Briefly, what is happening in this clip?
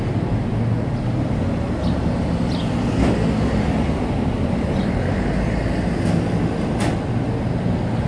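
Street traffic on a town main street: a steady low rumble of passing cars and vans, with a few sharp clicks scattered through.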